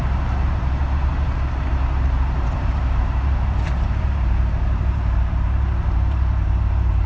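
Truck engine and straight-through exhaust, fitted with a second X-pipe to tone down popping, droning steadily at a light cruise of about 55 mph and just under 2,000 rpm, heard from inside the cabin.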